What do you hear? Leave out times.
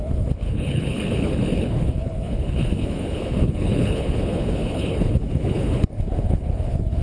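Wind rushing over the microphone in flight under a paraglider, a loud steady rumble. Over it a paragliding variometer gives a run of rapid high beeps whose pitch rises and falls slightly, the sign of the glider climbing in lift.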